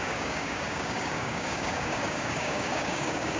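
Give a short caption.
Steady roar of highway traffic heard across a river, the even wash of tyres and engines on an elevated expressway.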